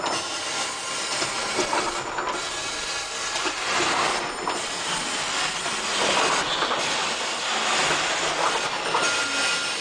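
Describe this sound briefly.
Pyramid tea bag packaging machine running: a steady mechanical hissing noise.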